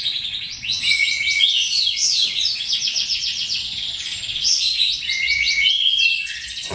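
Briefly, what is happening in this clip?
Domestic canary singing.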